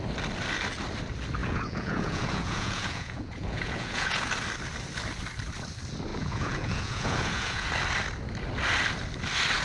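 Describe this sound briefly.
Wind rumbling on the microphone during a downhill ski run.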